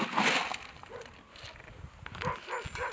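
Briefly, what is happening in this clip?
Stray dogs whimpering and yipping around a feeding station while food is handled.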